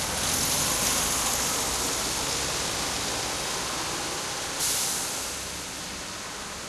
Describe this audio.
Light traffic recorded by TASCAM DR-100 at the corner of a small square, edited in Sound Forge and Adobe Audition
City, field, Street